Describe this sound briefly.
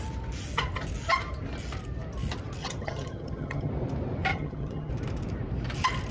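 Steady outdoor background noise with several sharp knocks.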